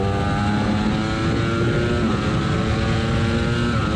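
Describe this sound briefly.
Ducati Panigale V4 superbike engine at full race pace on track. Revs climb hard through the gears and drop sharply several times on braking and downshifts.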